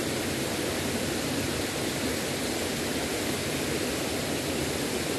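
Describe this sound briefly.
Running water of a small rocky stream, a steady even wash of noise with no distinct splashes or other events.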